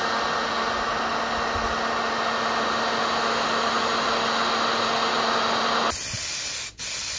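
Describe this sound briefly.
Aerosol spray-paint can hissing in short repeated bursts as brackets are painted black.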